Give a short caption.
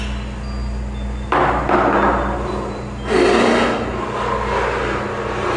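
A few sudden knocks or thumps over a steady low electrical hum.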